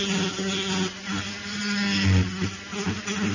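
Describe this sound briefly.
Handheld rotary tool spinning a coarse-grit sanding drum inside a transfer port of an Echo CS-670 aluminium cylinder, a steady buzzing whine that wavers as the drum bites, smoothing ridges in the port.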